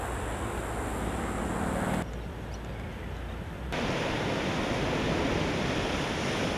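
Ocean surf washing with wind on the microphone, an even rushing noise that turns duller and a little quieter for a stretch in the middle, from about two to three and a half seconds in.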